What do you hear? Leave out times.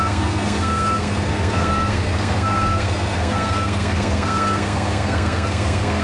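Heavy diesel earthmoving machinery (a Shantui crawler bulldozer and dump truck) running steadily with a constant low engine drone.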